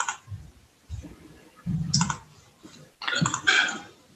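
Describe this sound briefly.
Computer keyboard and mouse clicking in several short bursts, heard faintly over a video-call microphone that cuts to silence between bursts.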